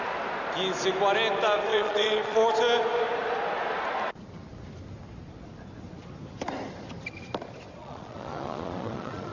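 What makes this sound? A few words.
crowd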